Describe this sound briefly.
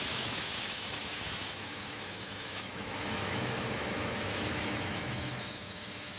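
CNC lathe running and turning metal: a loud, continuous machine noise with steady high whines, shifting several times as the tooling moves between cuts.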